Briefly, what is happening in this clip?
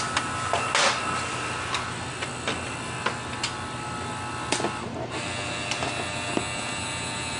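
Canon Pixma TR7620a's automatic document feeder pulling a sheet through and scanning it.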